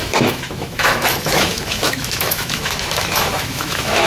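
Rummaging through bags: rustling fabric and small items clicking and knocking together as things are handled and pulled out, with one sharper knock about half a second in.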